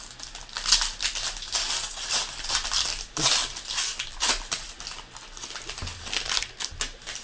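Foil trading-card pack wrapper being torn open and crumpled by hand: a string of irregular crinkling crackles.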